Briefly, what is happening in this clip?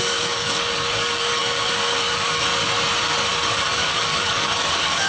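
Sawmill bandsaw blade cutting lengthwise through a pine cant on the carriage: a continuous loud hissing rasp of the blade in the wood, over a faint steady hum. The sharp top of the cutting sound shifts several times as the cut goes on.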